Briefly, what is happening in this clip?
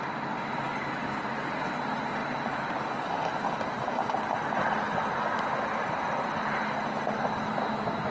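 A few sharp, isolated knocks of a tennis ball on a hard court, over a steady outdoor background hiss.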